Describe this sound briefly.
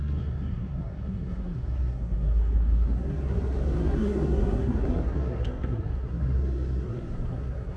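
City street traffic.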